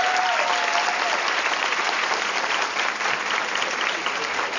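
Audience applauding steadily, a dense patter of many hands clapping at the end of a talk.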